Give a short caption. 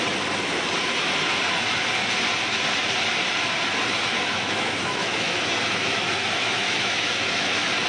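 Hot steel rolling mill running: a steady, loud industrial din of the roll stands and their drives as a red-hot bar is rolled.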